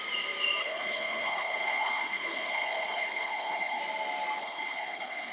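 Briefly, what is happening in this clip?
JR West 321 series electric train pulling into the station and braking to a stop. The wheels run on the rails with a steady high squeal, and the whine of its traction motors slides down in pitch as it slows.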